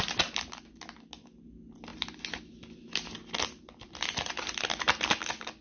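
Clear polypropylene Cardboard Gold soft card sleeve crinkling and crackling as hands stretch and scrunch it in a strength test. The crackling comes in bursts, with a quieter lull from about a second and a half to three seconds in.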